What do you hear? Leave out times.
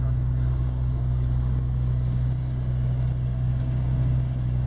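SportCruiser light aircraft's Rotax 912 engine and propeller running at low taxi power, heard from inside the cabin.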